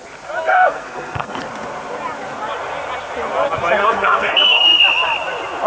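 Crowd voices at a Gaelic football match: a shout about half a second in, then low chatter from the sideline. Near the end comes a single steady referee's whistle blast, lasting about a second.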